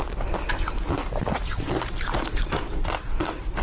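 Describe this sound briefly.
Close-up chewing of a mouthful of ice.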